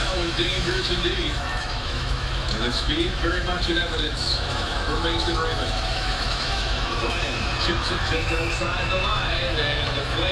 vancouver, granville street, in front of a sports bar
Vancouver, BC, Canada